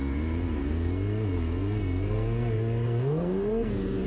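Stunt motorcycle engine running at low revs, its pitch wavering up and down with constant small throttle changes, then revving up sharply about three seconds in and dropping back.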